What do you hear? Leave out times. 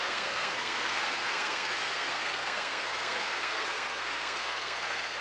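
Audience applause.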